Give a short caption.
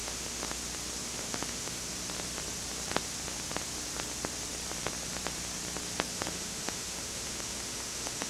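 Steady tape hiss with a low mains hum and scattered faint clicks: the empty audio track of a VHS tape transfer.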